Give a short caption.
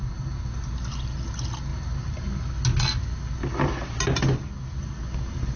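A metal ladle stirring soft-tofu stew in an earthenware pot: liquid sloshing.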